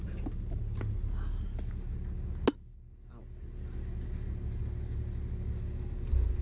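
Toyota Supra engine idling with a steady low rumble while the driver's door is opened. A sharp knock comes about two and a half seconds in, and a heavy thump near the end as the door is shut.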